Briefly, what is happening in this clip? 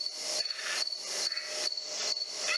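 A summer night chorus of crickets and other insects.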